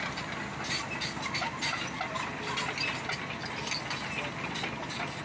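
Small crawler excavator's diesel engine running as the machine travels on its tracks, with irregular clanks and clicks from the undercarriage over the steady engine noise.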